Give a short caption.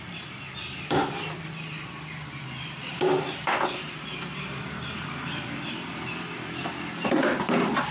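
Cleaver chopping barbecued rats into pieces on a wooden chopping block.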